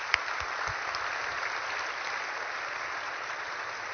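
Audience applauding, steady, easing off slightly toward the end.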